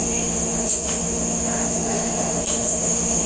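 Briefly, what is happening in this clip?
Mouth sounds of chewing a sticky glutinous rice cake (mochi), with a few short sharp wet clicks, over a steady background hum and a high-pitched whine.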